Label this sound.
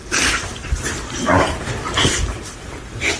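dog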